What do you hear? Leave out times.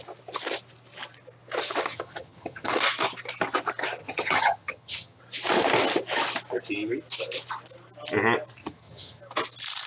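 Foil wrappers of Upper Deck hockey card packs crinkling and tearing as a blaster box is opened and packs are torn open, a run of irregular rustles and rips, with a faint low hum underneath.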